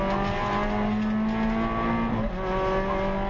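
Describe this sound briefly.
Rally car's engine heard from inside the cabin under hard acceleration, its pitch climbing steadily.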